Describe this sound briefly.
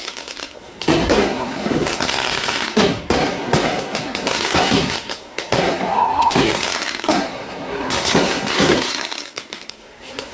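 Aerial fireworks bursting.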